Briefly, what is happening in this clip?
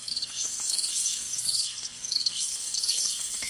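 Small birds chirping: short high calls repeated in quick runs, over a steady background hiss.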